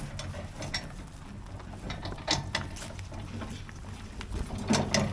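Repeated metallic clanks and clicks, loudest and most frequent near the end, over a low steady engine idle.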